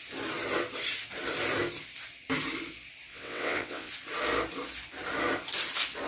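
Paper pattern pieces being picked up, laid out and slid across the work surface: soft rustling and rubbing that comes and goes, with one sharper tap a little under two and a half seconds in.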